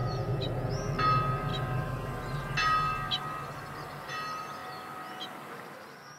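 Bell-like chime tones, struck four times about a second and a half apart, each ringing on over a low hum. The sound fades away near the end.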